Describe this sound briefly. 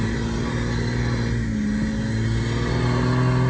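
Off-road 4x4 engine running steadily under throttle while driving.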